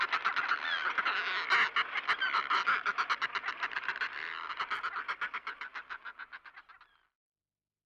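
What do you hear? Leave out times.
Northern fulmar cackling calls.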